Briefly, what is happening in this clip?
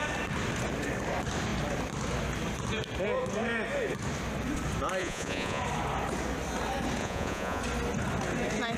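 Basketball being dribbled and bounced on a hardwood gym floor, with players and spectators calling out during play.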